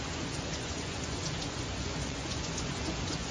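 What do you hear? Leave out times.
Heavy rain pouring steadily.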